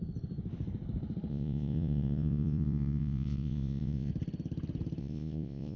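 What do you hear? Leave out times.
Spinning reel being cranked close up.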